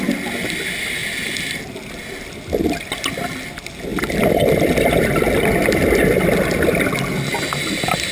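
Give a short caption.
Scuba diver's regulator breathing underwater.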